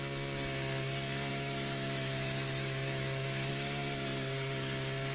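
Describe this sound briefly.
Small petrol garden tiller running as it churns soil.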